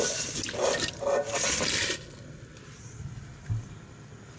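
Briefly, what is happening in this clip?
Fried potato chips tipped from a stainless-steel bowl into a pot of sauce.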